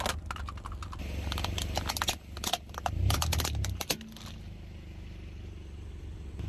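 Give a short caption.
Plastic toys crushed under a slowly rolling car tyre: rapid cracking and crunching in several bursts.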